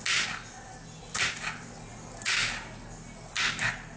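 Kitchen knife chopping green chillies on a wooden cutting board: four sharp knocks of the blade on the board, about one a second, each with a short tail.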